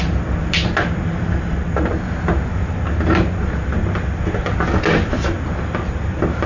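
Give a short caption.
Scattered light clicks and knocks from hand work on plastic trim pieces and screws.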